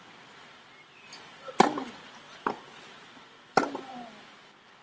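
Tennis ball struck hard by a racket twice, about two seconds apart, in a rally, with lighter ball bounces on the court in between.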